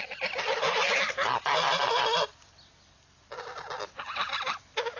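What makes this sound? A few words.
goose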